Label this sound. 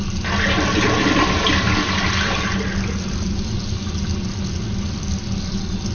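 rushing noise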